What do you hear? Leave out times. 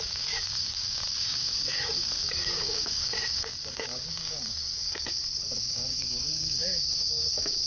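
Loud, steady, high-pitched insect chorus that runs without a break, with a few sharp clicks and scrapes of a metal spatula on a frying pan.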